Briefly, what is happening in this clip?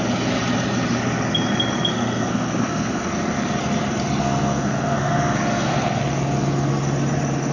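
Police helicopter flying overhead.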